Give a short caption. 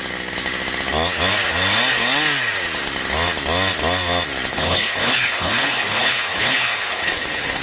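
Gas chainsaw ripping lengthwise through a spruce log, freehand milling a 2x12 board.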